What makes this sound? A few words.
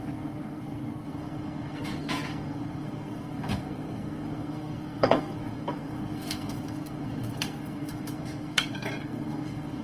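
dishes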